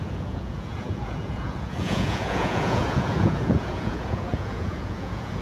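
Sea waves and wind buffeting the microphone: a steady rushing noise with a heavy low rumble, swelling louder about one and a half seconds in.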